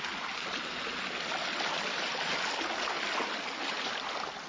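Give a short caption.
Shallow creek water rushing over rocks, with splashes of feet wading through it.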